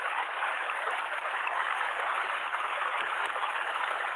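Mountain stream running steadily over rocks, with rain falling on the water: an even, unbroken rush with no wind rumble.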